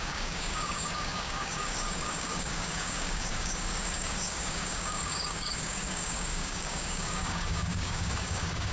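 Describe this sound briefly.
Evening outdoor ambience: a steady high insect drone.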